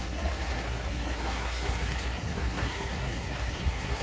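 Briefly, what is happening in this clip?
Swimming-pool water splashing and lapping as people move and swim in it, a steady rain-like hiss over a low rumble.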